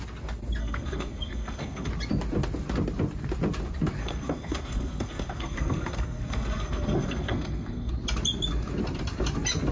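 Electric mobility scooter rolling along a smooth store floor: a steady low rumble from its drive, with frequent small rattles and knocks.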